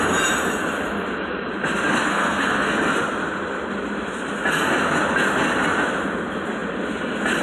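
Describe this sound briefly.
Freight cars of a CN train rolling past: a steady loud rumble and rattle of wheels on rail, with brief high-pitched wheel squeals a few times.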